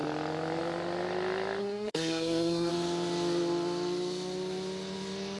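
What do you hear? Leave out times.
Motorcycle engines heard one pass after another as the bikes ride through bends, each engine note rising and falling with throttle and gear changes. The sound changes abruptly from one bike to the next several times.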